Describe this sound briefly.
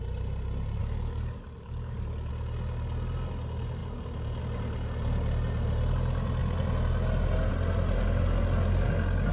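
Mahindra 575 tractor's diesel engine running as it hauls a loaded trolley along a dirt track, getting louder as it approaches.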